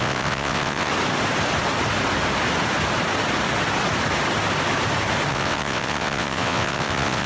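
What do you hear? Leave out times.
Shallow, rocky river rushing over stones in rapids, a steady, unbroken rush of water.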